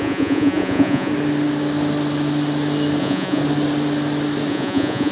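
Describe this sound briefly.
Steady, loud industrial drone of ironworks machinery running: a constant hum over a broad rushing noise.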